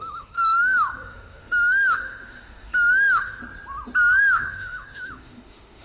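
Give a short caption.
Male Asian koel calling.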